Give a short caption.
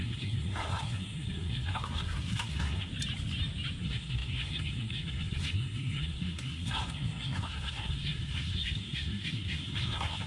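Hands sloshing and splashing in shallow muddy water a handful of times, over a low rumble and a constant high chattering of animal calls.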